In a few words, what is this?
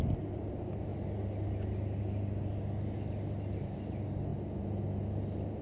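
engine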